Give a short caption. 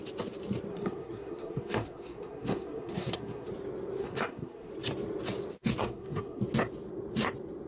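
Kitchen knife chopping produce on a wooden cutting board, the blade knocking the board with each cut.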